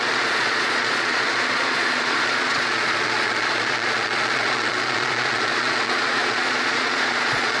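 Steady mechanical drone: a loud, even whirring noise with a low hum beneath it, unchanging throughout.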